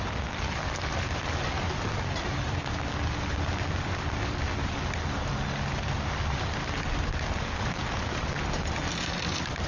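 Steady rain falling and pattering on a wet patio, picked up by an outdoor security camera's microphone. A short cluster of sharp clicks comes near the end.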